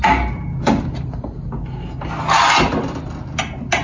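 A stack of paper being handled and set into the clamp of a perfect binder: a sharp knock about a quarter second in, a fainter knock soon after, a short rustling scrape of paper around the middle, and a click near the end, over a low steady hum.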